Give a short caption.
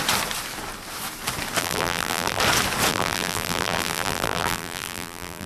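Tent fabric rustling in repeated surges as the front wall of a Coleman Tough Screen 2-Room tent is pulled and gathered by hand.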